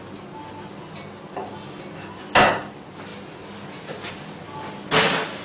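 A small oven dish being taken out of a hot oven and handled: two loud clunks about two and a half seconds apart, with another just at the end, over a faint steady hum.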